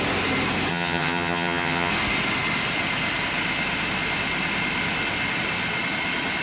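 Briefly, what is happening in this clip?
Land Rover Range Rover P38's 4.6 V8 engine idling steadily just after starting, with a noise that the owner suspects may be a spun bearing but is not sure.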